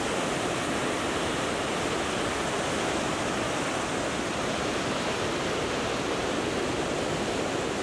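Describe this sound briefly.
Fast mountain river rushing in whitewater over rocks, a steady, unbroken rush of water.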